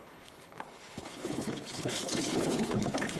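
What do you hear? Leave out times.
Dry branches and sticks of firewood being lifted off a plastic sled and stacked on a woodpile: wood clattering and knocking together.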